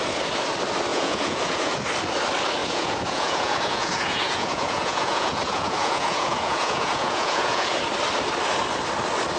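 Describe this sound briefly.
Passenger railroad coach rolling along the track: steady wheel and track noise with the clickety-clack of wheels passing over rail joints.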